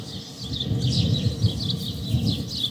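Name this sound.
birds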